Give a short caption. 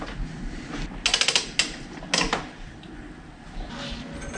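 Metal hand tools clinking and knocking against engine parts during reassembly, in irregular clicks.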